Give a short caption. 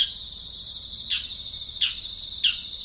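Insects droning steadily at a high pitch.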